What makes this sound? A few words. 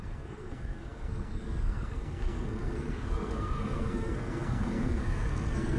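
wind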